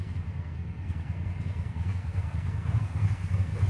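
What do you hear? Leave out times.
Two Honda Africa Twin CRF1000L motorcycles, each with a parallel-twin engine, running at low speed some way off.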